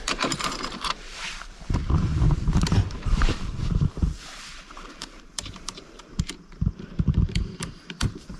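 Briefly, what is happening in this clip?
Scattered light clicks and clinks of small metal tool parts, sockets, bolts and a cordless impact driver, being handled and set down.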